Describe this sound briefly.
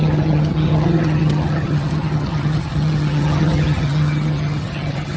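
An engine running at a steady, unchanging pitch.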